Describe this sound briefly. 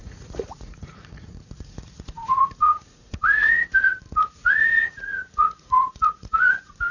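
A person whistling a tune: a single line of short notes stepping up and down.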